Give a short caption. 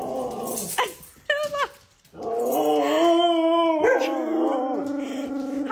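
Huskies vocalizing in the drawn-out, wavering 'talking' husky style.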